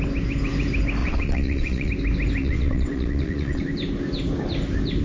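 A songbird singing: a fast trill of about ten short down-slurred notes a second for about three seconds, then a handful of slower, higher down-slurred notes, over steady low background noise.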